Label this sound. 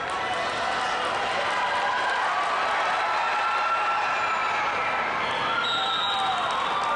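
crowd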